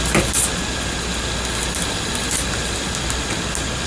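A sheet of puffy stickers in a thin plastic sleeve being handled and turned over: a brief flurry of crinkling at the start, then a few faint light ticks.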